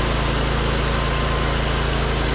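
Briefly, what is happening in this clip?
Wood-Mizer LT40 bandsaw mill running, its band blade cutting along a white pine cant with the engine under steady load and a hiss of sawing.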